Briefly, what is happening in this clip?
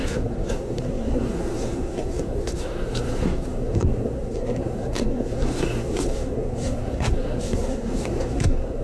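Bowman baseball card pack wrappers being torn open and crinkled, with light clicks and taps from cards being handled.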